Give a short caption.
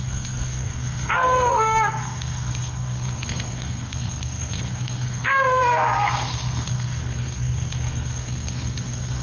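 A beagle baying while hunting a deer.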